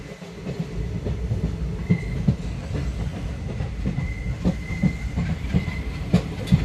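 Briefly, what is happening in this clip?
Express passenger train running at speed, heard from an open coach doorway: a steady rumble of wheels on rail with frequent sharp clicks, and a faint high whine that comes and goes.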